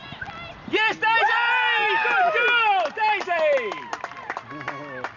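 Several spectators shouting and cheering at once, starting about half a second in: overlapping calls that rise and fall in pitch for about three seconds, then trail off, with a few sharp knocks among them.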